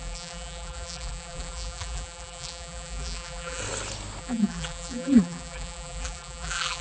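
A person biting into fried chicken, with a crunching bite about three and a half seconds in and another near seven and a half. Between the bites and near the end come short closed-mouth hums, two at a time, of someone eating.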